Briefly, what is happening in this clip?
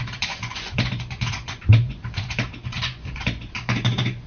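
Continuous typing on a CMK68 mechanical keyboard with Gateron Pro Silver linear switches, tape-modded with two layers and fitted with PE switch pads and relubed stabilisers.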